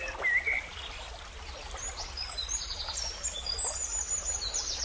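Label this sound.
birds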